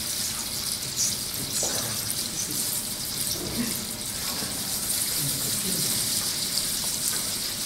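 Steady faint trickle of water flowing in a stone baptismal font.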